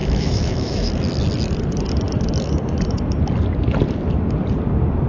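Spinning reel being cranked as a hooked trout is played, over a steady low rumble. A high steady buzz fades out about two seconds in, followed by a quick run of sharp clicks.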